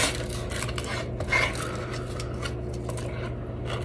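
Plastic-gloved hand handling food in a molded-fibre takeout tray: a sharp knock just after the start, then faint scraping and rubbing as a piece is dipped through salsa.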